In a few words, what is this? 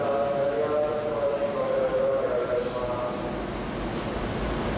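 train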